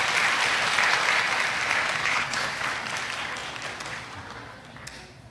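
Audience applauding, the clapping dying away over the last two seconds or so.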